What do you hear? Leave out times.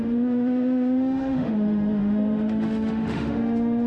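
Ford Fiesta R2 rally car's engine running hard at high revs, heard from inside the cabin.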